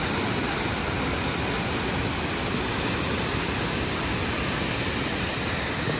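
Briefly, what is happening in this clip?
Steady, loud rush of the Düden waterfall plunging into its pool, with the river running over rapids below it.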